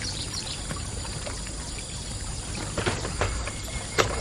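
Steady outdoor background noise, an even soft hiss, with a few faint clicks in the second half.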